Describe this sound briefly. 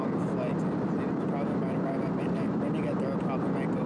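Steady, loud cabin noise of a jet airliner's engines and airflow heard from a passenger seat just after takeoff, with faint voices over it.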